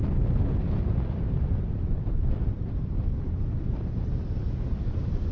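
Wind buffeting the microphone of a moving vehicle, over a steady low rumble of road noise.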